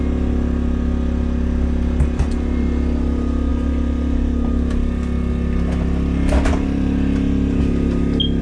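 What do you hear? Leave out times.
Generator running outside the RV, a steady engine drone with a low hum. Short clicks and knocks come from cabinet and refrigerator doors being opened.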